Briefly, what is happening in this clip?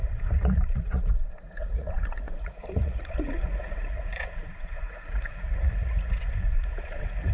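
Muffled underwater sound picked up by a camera in a waterproof housing: a low churning rumble with irregular knocks, and a faint steady hum beneath.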